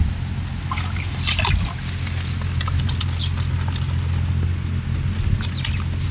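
Bamboo shrimp trap being handled and shaken open over a woven bamboo basket: scattered light clicks and rattles of the split-bamboo slats, in a few short clusters, over a steady low hum.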